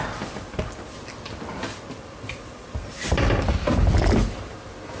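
Camera handling noise: a quiet room, then about three seconds in, a second and a half of low rumbling bumps and rubbing as the camera is moved.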